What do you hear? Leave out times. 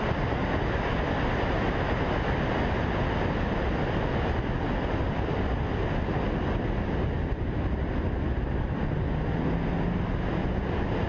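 Steady rush of wind and road noise from a car driving at speed.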